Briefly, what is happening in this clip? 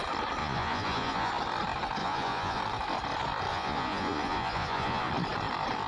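Diesel engines of hydraulic mining excavators running with a steady, even drone while they dig.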